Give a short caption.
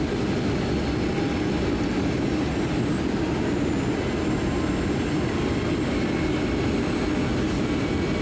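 Steady cabin noise inside a Boeing 757-300 on final approach: the turbofan engines and the rush of air over the fuselage, heard as an even, low rumble from a seat over the wing.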